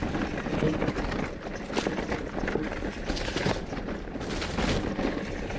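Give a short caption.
Mountain bike rolling over a stony trail: tyres crunching over rock and the bike rattling with many small irregular knocks, over a steady low rush of wind on the microphone.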